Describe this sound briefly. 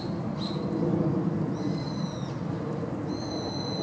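A bird calling over a steady low background rumble: a quick run of five or so short high notes.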